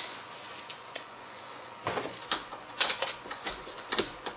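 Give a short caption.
Scattered light clicks and taps in irregular clusters from hand work on the camper roof around the freshly drilled wire hole.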